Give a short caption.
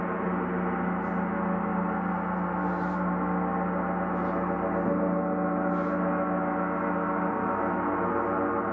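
Gong played continuously: a dense ringing wash of many overlapping tones that holds steady in loudness, with a few faint light clicks now and then.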